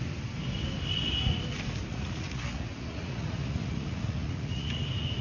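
Outdoor ambience: a steady low rumble with two faint, brief high-pitched tones, one about half a second in and one near the end.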